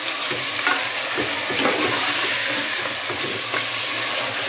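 Chunks of raw beef sizzling in hot oil with onions in an aluminium pressure cooker, while a steel ladle stirs and scrapes them round the pot. The sizzle is steady, with a few sharp clicks of the ladle against the metal.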